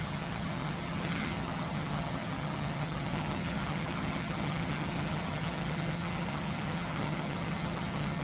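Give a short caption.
Steady loud mechanical drone with a low, slightly wavering hum, the background noise of an underground train platform.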